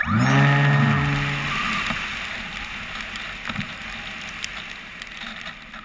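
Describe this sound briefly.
Airflow rushing over a GoPro camera on a flying RC motor glider, a steady noise.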